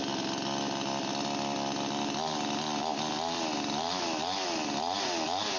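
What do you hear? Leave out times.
A 58cc two-stroke chainsaw, sold as a Stihl 271 Farm Boss, running unloaded at a steady idle.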